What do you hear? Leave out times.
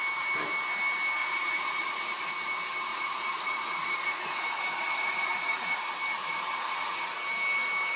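Handheld hair dryer running steadily: a constant rush of air with a steady high whine.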